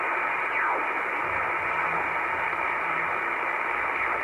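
Shortwave communications receiver in upper sideband being tuned across the 5 MHz band, giving steady hiss and static with nothing above about 3 kHz. About a second in, a faint whistle falls in pitch.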